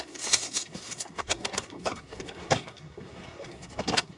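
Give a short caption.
Household handling noises in a kitchen: a run of separate clatters and knocks as things are moved about.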